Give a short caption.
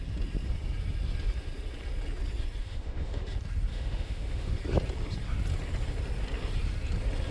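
Downhill mountain bike rolling fast over a dirt trail: a steady low rumble of tyres and wind buffeting the camera's microphone.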